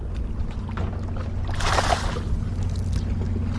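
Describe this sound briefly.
Outboard motor idling with a steady low hum, under wind on the microphone.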